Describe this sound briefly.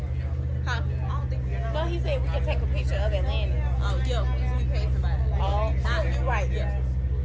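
Steady low drone of a passenger vehicle's motor heard from inside the cabin, with people talking over it throughout.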